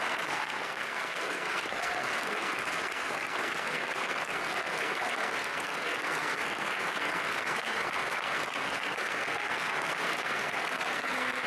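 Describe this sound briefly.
Audience applauding steadily, a dense crackle of many hands clapping.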